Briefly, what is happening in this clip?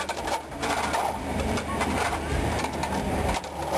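Small metal popsicle mould tubes clinking, knocking and scraping against a stainless-steel mould tray as they are set into or pulled from it, in many quick irregular knocks.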